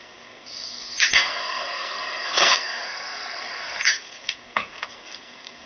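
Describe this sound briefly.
Small crystals going off one at a time in sharp cracks, about a dozen of them, while a handheld gas torch hisses as it heats them.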